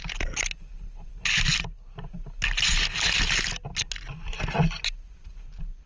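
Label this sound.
branches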